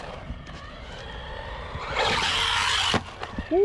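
Brushless 1/16 RC car running fast on asphalt: a loud rush of motor and tyre noise for about a second, cut off by a sharp knock as it hits the jump. A man's "Ooh" starts near the end.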